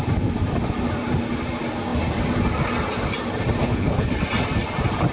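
Interregio passenger train running over the tracks, heard from inside the carriage: a continuous rumble of wheels on rails with a steady low hum beneath it.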